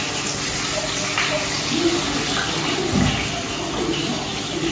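Steady hissing sizzle from pots cooking on a gas stove, with a few faint light clinks.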